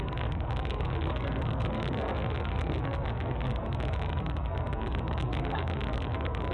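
Ferry boat under way: a steady, even rumble of engine and water noise, heaviest in the low end, with a faint steady tone above it.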